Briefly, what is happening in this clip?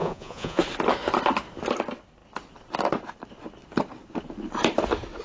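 Plastic toolbox case being closed and pressed shut by hand: a series of short clicks and knocks with light rustling between them.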